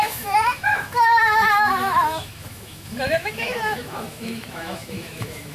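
A young child's high-pitched voice without words: short rising squeals, then one long wavering squeal held for over a second, then quieter babble.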